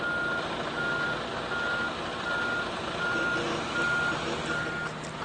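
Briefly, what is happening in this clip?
Backup alarm of a Freightliner tractor-trailer reversing slowly.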